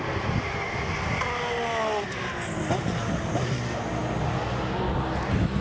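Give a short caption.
GT race cars passing at speed, engines at full throttle.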